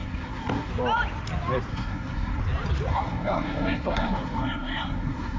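One sharp impact of a pitched baseball at home plate about half a second in, with children and adults calling out intermittently around it.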